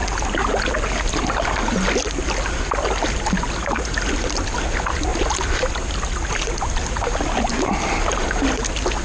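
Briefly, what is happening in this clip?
Kayak paddling: the paddle blades dip into the water stroke after stroke with irregular small splashes and drips.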